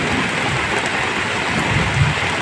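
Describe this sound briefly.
Heavy rain falling steadily.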